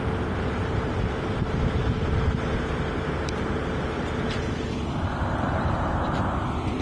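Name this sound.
traffic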